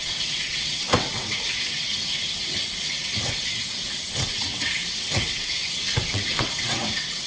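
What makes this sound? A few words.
kitchen knife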